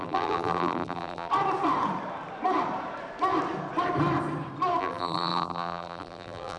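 A basketball being dribbled on a hardwood gym floor, bouncing repeatedly. A brief high squeak comes a little past the middle.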